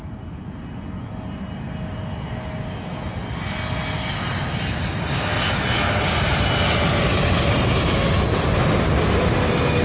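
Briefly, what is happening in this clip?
Air Canada Boeing 777-300ER's two GE90 turbofans on short final to land.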